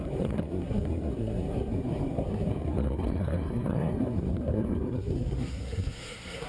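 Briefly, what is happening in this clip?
Loud wind rushing over the helmet-camera microphone as a speedwing paraglider flies fast and low.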